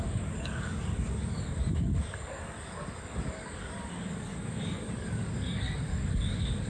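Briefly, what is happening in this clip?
Evening outdoor ambience: scattered faint bird chirps and insect calls over a steady low rumble.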